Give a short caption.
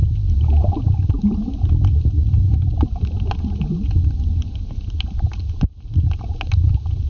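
Muffled underwater sound picked up through a camera's waterproof housing: a low rumble of moving water with scattered faint clicks and crackles, cutting out briefly a few times.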